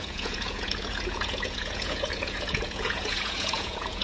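Tap water running steadily into a laundry sink, with the sloshing of clothes being washed by hand in it.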